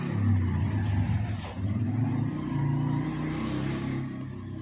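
A motor vehicle engine running low and unevenly, its pitch rising and falling as if revving, easing off near the end.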